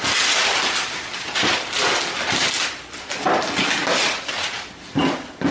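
Gift wrapping paper rustling and tearing off a cardboard toy box in irregular rips, with a few sharper tears about three and a half to five and a half seconds in.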